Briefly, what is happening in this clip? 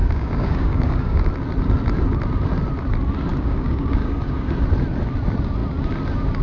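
Steady wind rumble on the microphone of a bicycle being ridden at speed, with faint wavering whistling tones above it.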